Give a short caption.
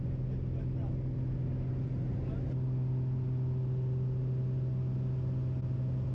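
Engine and propeller of a single-engine light high-wing plane droning loudly inside the cabin: a steady deep hum with overtones, at full power through the takeoff roll and climb.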